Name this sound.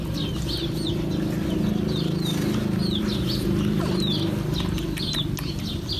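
bird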